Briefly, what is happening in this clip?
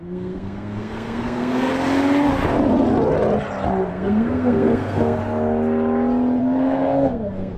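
BMW G20 M340i's turbocharged 3.0-litre inline-six, breathing through a free-flow downpipe and Valvetronic Designs exhaust, accelerating hard.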